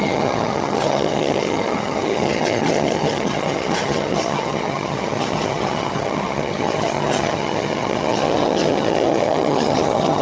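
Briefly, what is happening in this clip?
Freight train of covered hopper wagons rolling past close by: a steady rumble of wheels on rail, with repeated clicks as the wheelsets cross rail joints.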